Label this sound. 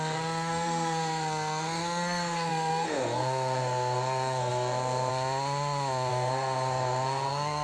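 chainsaw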